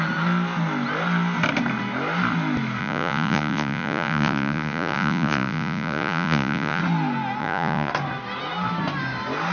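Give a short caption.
Mercedes-AMG GT's twin-turbo V8 revved repeatedly.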